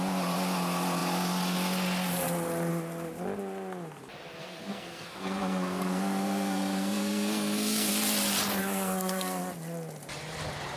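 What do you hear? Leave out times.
Peugeot 205 Rallye rally car engine revving hard on a gravel stage, the pitch climbing through each gear and dropping at the shifts, several times over, with hiss from the tyres and gravel.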